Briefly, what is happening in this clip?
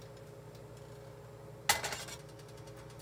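Kitchen handling sounds while cooking in a nonstick frying pan on an electric coil stove.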